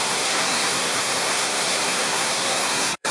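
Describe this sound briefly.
Waterfall cascading down a rock face.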